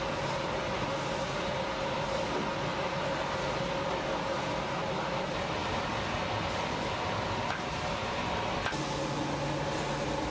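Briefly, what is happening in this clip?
Steady roar of commercial kitchen machinery, a gas-fired stir-fry kettle and its ventilation, with a constant mechanical hum of several steady tones while cabbage is stir-fried in the kettle.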